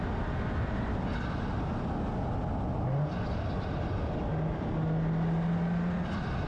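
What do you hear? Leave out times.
Turbocharged 2.0-litre EA888 Gen 4 four-cylinder fitted with a Racingline cold air intake and turbo inlet, accelerating in several pulls with the engine note climbing.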